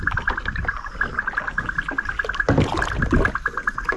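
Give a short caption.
A steady animal trill, one continuous run of very rapid, even pulses.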